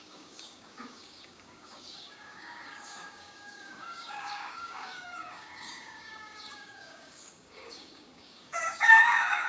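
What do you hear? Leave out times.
Rooster crowing.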